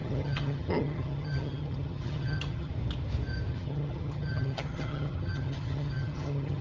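Steady low machine hum in a back room, with a brief 'mm' about half a second in and small chewing and plastic-fork clicks from eating out of a foam takeout container. A faint short beep repeats about once a second.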